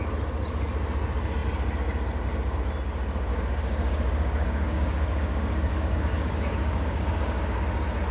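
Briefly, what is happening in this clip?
Norfolk Southern diesel-electric locomotives hauling a double-stack intermodal train past, their engines giving a steady low drone.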